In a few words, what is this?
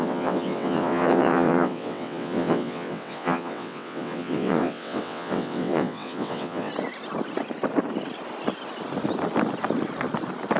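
wind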